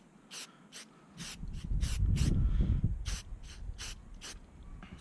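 A Rust-Oleum aerosol primer can giving about a dozen short hisses as small parts are spot-sprayed. A low rumble of wind on the microphone comes in about one and a half seconds in and is the loudest sound for a second or so.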